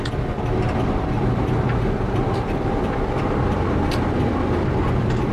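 A vehicle driving along: a steady low engine hum with road noise, and a few faint clicks.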